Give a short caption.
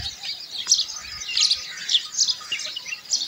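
Many small birds chirping and calling together in a busy morning chorus.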